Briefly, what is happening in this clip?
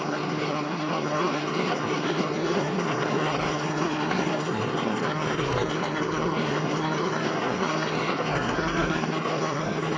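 A machine running at a constant speed: a steady drone of several fixed tones that does not change.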